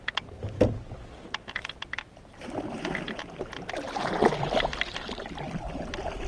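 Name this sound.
kayak paddle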